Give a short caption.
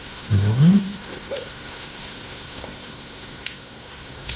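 Wagyu beef slices sizzling on a tabletop grill plate over a portable gas burner, a steady hiss. Over it come a few short hummed 'mmm' sounds of someone savouring the meat.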